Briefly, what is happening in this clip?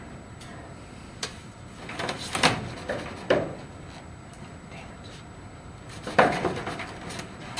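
Wire snips cutting short pieces of wire, with sharp clicks and snips at irregular intervals among the rustle of handled wire mesh.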